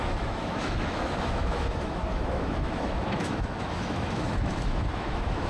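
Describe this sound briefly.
Heavy diesel earthmoving machinery working: crawler bulldozer engines running under load with a steady rumble and an irregular clatter.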